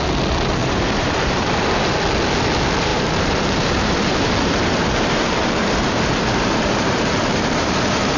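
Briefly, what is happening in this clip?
Starship SN10's Raptor rocket engines firing in the landing burn.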